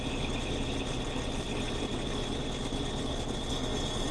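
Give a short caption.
A small metal lathe running, with a tap in its chuck cutting serrations into a bolt that is pressed against it and turned by it, hobbing the bolt. A steady grinding, rasping run with a steady high whine over it.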